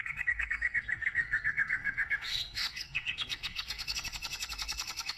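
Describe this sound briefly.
Caged male cucak ijo (greater green leafbird) singing loud, harsh, rapid-fire 'tembakan' phrases.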